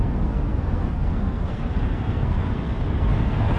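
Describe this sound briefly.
Road traffic at a busy city junction: car and van engines running and passing on asphalt, a steady low rumble with a faint engine hum underneath.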